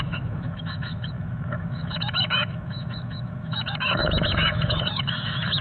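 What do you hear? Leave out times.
Chickadee nestlings calling inside a wooden nest box: many short, high chattering calls in bursts.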